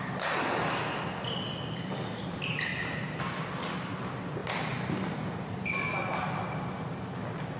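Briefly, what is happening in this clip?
Badminton rackets striking a shuttlecock in a doubles rally, an irregular run of sharp smacks, with short high squeaks of shoes on the court mat and a steady low hum underneath.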